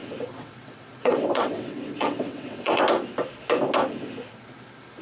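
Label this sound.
foosball table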